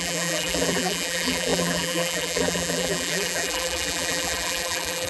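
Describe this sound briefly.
Electric hand mixer running steadily at speed, its beaters whipping cream in a stainless steel bowl.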